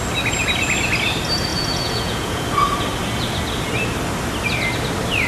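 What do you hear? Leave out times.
Wild birds calling over steady outdoor background noise.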